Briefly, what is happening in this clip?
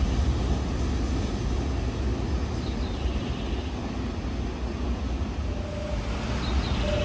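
Nankai electric commuter train running through the station and pulling away.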